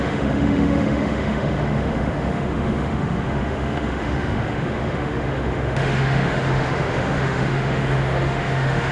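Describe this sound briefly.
Vehicles driving through a flooded street.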